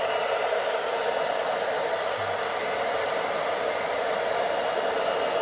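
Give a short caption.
BaByliss Pro Silence 2200W AC-motor hair dryer running steadily: a rush of air over a steady hum.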